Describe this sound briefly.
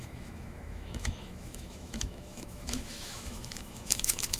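Trading cards being flipped and slid through a person's hands one after another: faint, irregular rustles and light card-on-card clicks.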